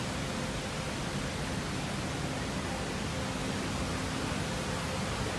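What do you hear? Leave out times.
Water fountain jets spraying and splashing steadily into the basin: a dense, even rush of falling water, with a faint steady hum underneath.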